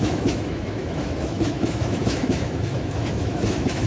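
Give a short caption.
Empty railway tank cars rolling past at close range: a steady rumble of wheels on rail, broken again and again by the clickety-clack of wheelsets striking the rail joints.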